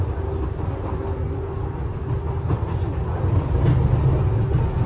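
London Underground train running, heard from inside the carriage as a steady low rumble with a faint hum, growing a little louder near the end.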